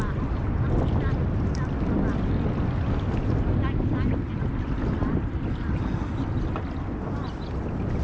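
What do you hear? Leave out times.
Wind buffeting the microphone, a steady low rumble throughout, over the faint wash of small waves at the shoreline.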